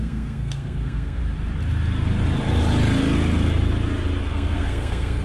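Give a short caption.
A motor vehicle's engine running, with a low rumble that swells and fades several times.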